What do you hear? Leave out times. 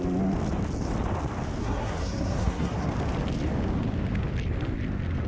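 Off-road rally motorcycle engine heard from on board under way, its pitch climbing and dropping repeatedly as the rider works the throttle and gears, over a steady rush of wind and track noise.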